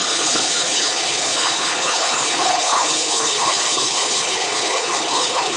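Grindcore band playing live: a loud, steady wall of distorted noise with shouted vocals.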